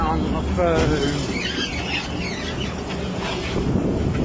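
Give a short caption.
Log flume lift conveyor running as it carries the boat up the incline.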